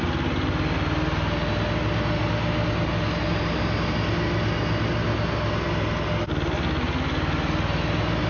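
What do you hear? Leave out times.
Yanmar compact tractor's diesel engine driving a PTO finish mower.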